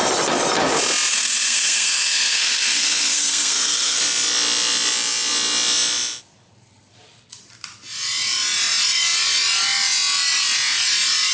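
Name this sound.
power hammer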